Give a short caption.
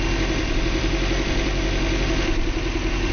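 Freshly rebuilt 2005 Subaru Legacy GT turbocharged flat-four engine idling steadily with the hood open.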